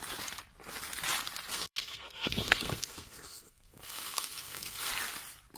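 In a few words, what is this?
footsteps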